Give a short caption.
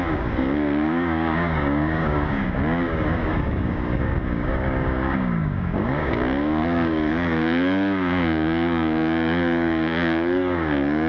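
Honda CRF250 motocross bike's four-stroke single-cylinder engine under hard riding, its pitch repeatedly climbing as it revs up and falling back as the rider shifts or rolls off, heard from a helmet-mounted camera.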